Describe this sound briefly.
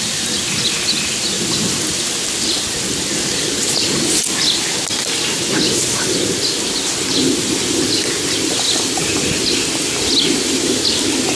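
Frogs croaking in a steady, dense chorus.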